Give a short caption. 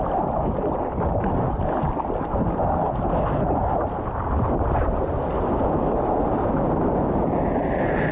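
Water rushing and splashing with wind buffeting the microphone of an action camera, as a foam surfboard rides across a wave.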